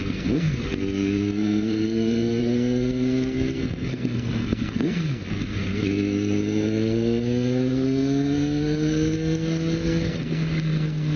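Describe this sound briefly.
Suzuki GSX650F's inline-four engine under way.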